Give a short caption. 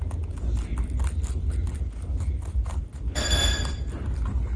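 Two baby rabbits chewing cabbage leaves: faint, quick crunching and nibbling clicks throughout.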